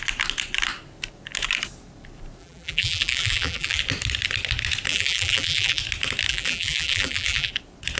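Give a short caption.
Continuous fast typing on a 60% mechanical keyboard with lubed and filmed Cherry MX Black linear switches under GMK keycaps, the key strokes clicking in quick succession. After a few short pauses.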